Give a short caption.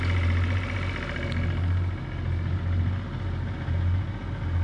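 Outboard motor on a small skiff running steadily under way, with a low steady hum and water and wind rushing past.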